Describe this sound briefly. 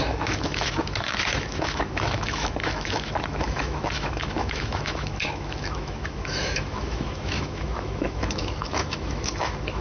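A person eating close to the microphone: chewing and biting, with many small irregular crunches and clicks.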